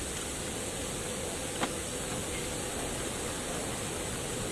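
Steady hiss of background noise with one sharp metallic click a little under two seconds in, as a wrench works on the top nut of a shock absorber mount.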